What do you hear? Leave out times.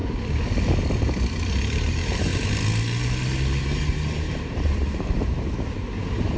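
City street traffic and road noise heard while riding along the road: a steady low rumble.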